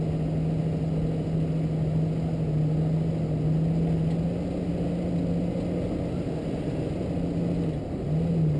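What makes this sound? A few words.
jeep engine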